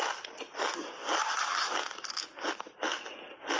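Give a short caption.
Close-up crunching and chewing of big mouthfuls of frozen pink shaved ice mixed with milk powder: quick irregular crunches.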